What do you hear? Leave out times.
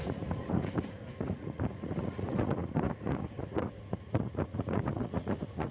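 Electric suburban train heard from inside the carriage: a steady hum with a slowly rising whine as it gathers speed.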